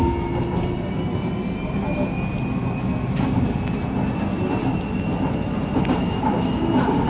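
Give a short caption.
Inside a Busan–Gimhae Light Rail train car running along its elevated track: a steady rumble of the running gear, with a thin whine that rises slowly in pitch.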